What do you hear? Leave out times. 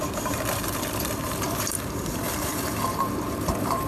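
Popped popcorn being tipped into a wok of hot caramel and turned over with a spatula.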